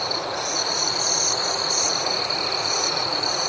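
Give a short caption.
Night-time chorus of insects: a steady high trill that breaks off briefly now and then, with quick pulsing chirps above it, over a soft outdoor hush.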